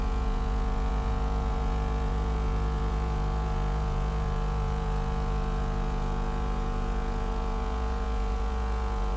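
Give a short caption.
Steady electrical mains hum with a buzz of many evenly spaced overtones, unchanging throughout; no other sound stands out.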